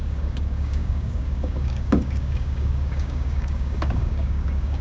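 Steady low rumble, with one sharp knock about two seconds in and a few fainter clicks.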